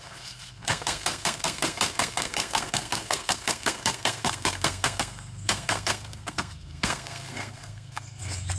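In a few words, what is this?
chopping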